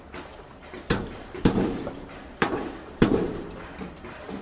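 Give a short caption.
Sharp knocks and clanks of hard objects striking each other, scattered throughout.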